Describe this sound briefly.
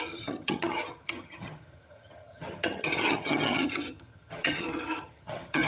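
A spatula stirring a thin curry broth in a kadai, scraping and rubbing along the bottom of the pan.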